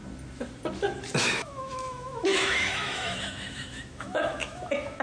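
Pet cat hissing and growling at a dog: a drawn-out growl runs through the middle with a hiss about two and a half seconds in. A few short, sharp sounds follow near the end.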